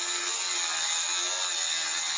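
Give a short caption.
Small DC motor of a mini wood lathe running with a wooden workpiece spinning while a hand chisel cuts it; the motor's whine wavers up and down in pitch.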